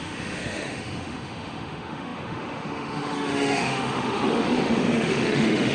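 Highway traffic: heavy trucks approaching and passing close, engine and tyre noise growing louder from about three and a half seconds in.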